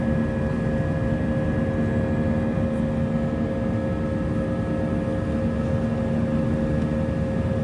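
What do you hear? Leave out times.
Airbus A320 turbofan engines at takeoff power, heard from inside the cabin: a loud, steady roar with several steady whining tones.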